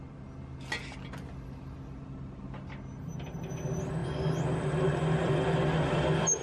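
Metal lathe starting up and running: a motor whine that rises in pitch in steps and grows steadily louder as the spindle comes up to speed. A sharp click comes about a second in, and a brief loud knock near the end.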